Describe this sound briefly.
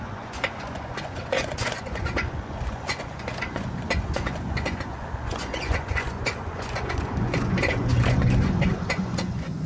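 Bicycle ridden along a concrete sidewalk: a steady tyre rumble with frequent irregular clicks and rattles from the bike.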